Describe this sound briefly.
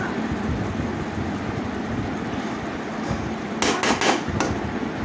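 Metal spatula scraping and knocking against a metal kadai while stirring a thick cooked brinjal curry.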